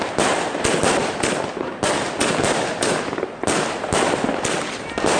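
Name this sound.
fireworks cake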